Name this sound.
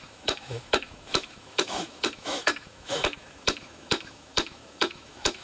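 hammer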